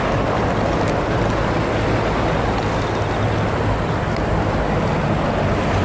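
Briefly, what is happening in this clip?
Small waves washing against a rocky shore, a steady wash that swells a little now and then, with wind rumbling on the microphone.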